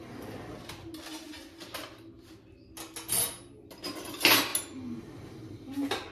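Dishes and cutlery being handled at a kitchen counter: a few short clinks and knocks, the loudest a little past the middle, over faint rustling.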